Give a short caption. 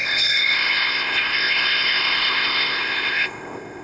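Recorded train sound played through a phone's speaker.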